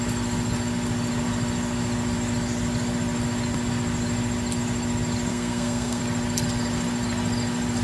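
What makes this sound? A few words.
water splashing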